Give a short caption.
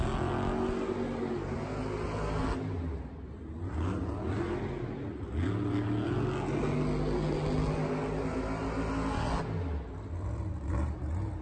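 Monster truck engines, supercharged V8s, revving up and dropping back again and again as the trucks drive and pull wheelies. The sound changes abruptly several times.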